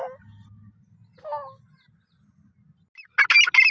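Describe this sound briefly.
Grey francolins calling: loud bursts of rapid, repeated notes broken by rising whistled upsweeps.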